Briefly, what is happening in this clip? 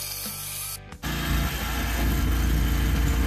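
Milwaukee 18-volt cordless wet/dry vacuum running, its hose sucking drywall dust out of the bottom of an electrical breaker panel.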